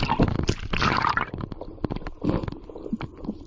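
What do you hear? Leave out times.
Underwater sound heard through a submerged camera's housing: muffled rumbling and dense irregular crackling of moving water.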